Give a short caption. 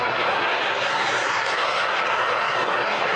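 Rolls-Royce Pegasus vectored-thrust turbofan of an AV-8B Harrier II running in the hover, a loud, steady jet noise.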